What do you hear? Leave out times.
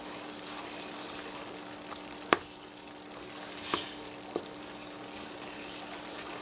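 Diced white onion sizzling in a hot dark roux in an enamelled Dutch oven while a wooden spoon stirs it through. A few sharp knocks of the spoon against the pot stand out.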